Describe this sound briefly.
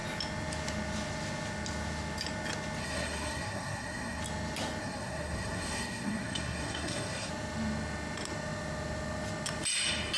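Hydraulic pipe bending machine running with a steady hum.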